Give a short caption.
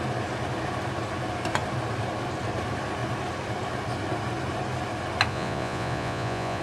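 A steady rushing hum with a few constant tones running under everything, with three faint short clinks of a metal ladle against the pot spread through it.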